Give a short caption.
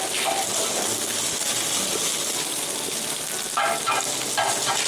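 Cooked rice and scrambled egg frying in butter in a nonstick pan, a steady sizzle. Over it, a slotted spatula scrapes and taps against the pan in runs of quick strokes as the rice is broken up and stirred in.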